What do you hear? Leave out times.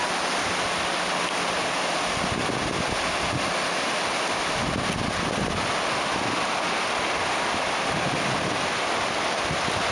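Ocean surf breaking and washing up the beach in a steady rush.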